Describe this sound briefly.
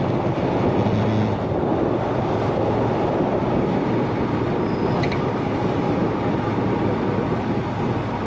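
Steady motorcycle riding noise: engine running with road and wind rumble, picked up through a handlebar-mounted action camera.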